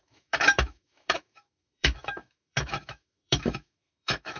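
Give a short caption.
Short-handled metal mattock striking again and again into soil and loose stones, with the blade clinking on rock.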